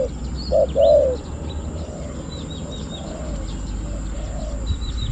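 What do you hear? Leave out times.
Spotted doves cooing.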